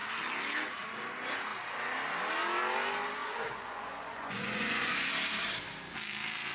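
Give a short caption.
Drift cars sliding in tandem: engines revving up and down repeatedly over continuous tyre squeal and screech.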